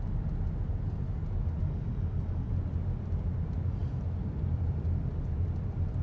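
Steady low rumble of a car on the road, heard from inside the cabin.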